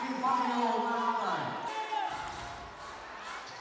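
A basketball being dribbled on a hardwood court, a few bounces, under faint voices in the arena. It grows quieter in the second half.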